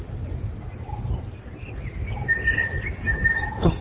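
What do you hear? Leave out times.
Forest insects and birds calling.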